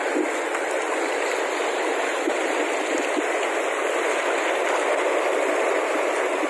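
Steady rushing of sea water washing along the shore, with a few faint ticks.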